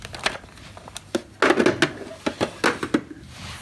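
Clear plastic organiser drawer and the plastic-wrapped pens in it being handled: a string of light plastic clicks and knocks with some crinkling of packaging, the loudest knock about one and a half seconds in, as the drawer is pushed shut.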